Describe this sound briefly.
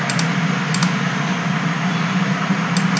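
Computer mouse clicks.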